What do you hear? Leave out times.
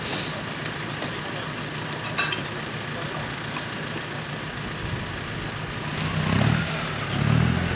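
An engine idles steadily.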